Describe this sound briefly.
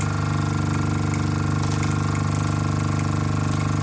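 Mersey 52 toy steam engine running fast and steady, a constant mechanical buzz with a hiss over it.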